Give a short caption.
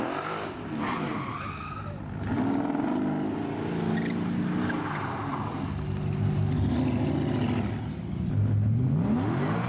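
Cars drifting: engines revving up and down again and again while the tyres squeal and skid.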